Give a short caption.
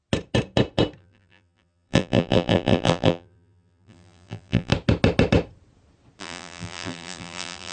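A hand deburring tool twisted back and forth in a drilled hole in a metal angle bracket, in three quick runs of sharp scraping strokes.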